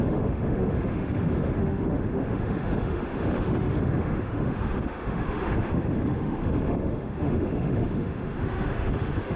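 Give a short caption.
Boeing 767-300F freighter's General Electric CF6 turbofan engines running as the jet rolls along the runway: a steady rumble with a faint high whine.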